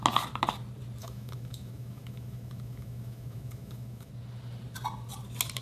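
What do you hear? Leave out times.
Slime being poked and pressed with fingers in a plastic jar, giving short bursts of clicks and crackles.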